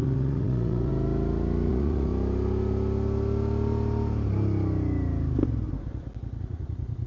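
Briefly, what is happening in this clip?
1999 Suzuki SV650S 645 cc V-twin running through an Akrapovic full exhaust while riding. The engine note holds steady, dips.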